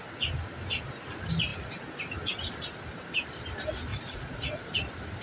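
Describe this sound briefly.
Small birds chirping.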